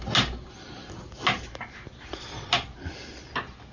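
Several knocks and clunks from handling a wooden pinball cabinet and its playfield, about five spread over four seconds, the one shortly after the start the loudest.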